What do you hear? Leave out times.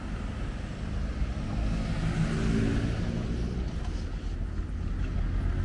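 Road traffic: cars passing by over a steady low rumble.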